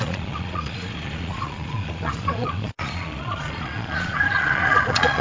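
Chickens in the background, with a rooster crowing in the last two seconds, growing louder before its call trails off and drops in pitch.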